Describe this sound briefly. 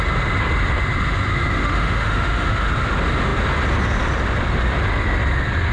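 Motorcycle running under way, heard on board, with wind rushing over the microphone. The engine pitch rises and falls gently as the bike rides along.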